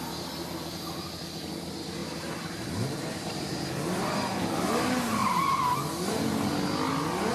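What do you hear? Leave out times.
Student formula race car engine revving, its pitch climbing and dropping again and again.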